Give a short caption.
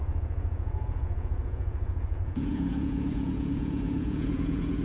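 Kawasaki Z900's inline-four engine running at low speed as the motorcycle rolls slowly off, with a steady low rumble throughout.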